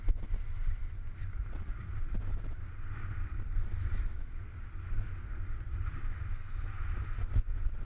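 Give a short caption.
Wind buffeting a head-mounted action camera's microphone in a steady rumble, over the hiss and scrape of edges sliding on packed snow that swells and fades through the turns, with occasional small clicks.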